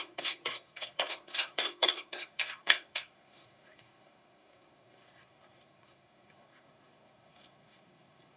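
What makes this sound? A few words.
cutlery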